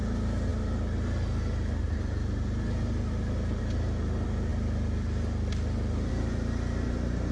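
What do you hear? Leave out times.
Can-Am Outlander 650 ATV's Rotax V-twin engine running while riding along a dirt trail.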